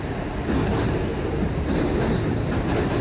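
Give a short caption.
An R142 subway car running at speed through the tunnel, heard from inside the car: a steady, loud rumble of wheels on rail, with a few short knocks.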